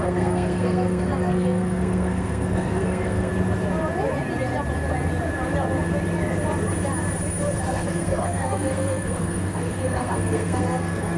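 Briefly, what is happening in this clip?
Engine of an apron shuttle vehicle running as it drives.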